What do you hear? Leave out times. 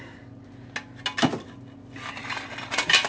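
A steel pry bar jabbed down inside a Harley stock exhaust pipe, clanking against the metal as it beats down and breaks up the catalytic converter core.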